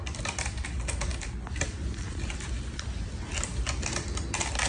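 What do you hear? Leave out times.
Kittens' claws catching and scratching on the sisal rope of a scratching post as they climb it: a continuous run of faint, irregular clicks and scratches.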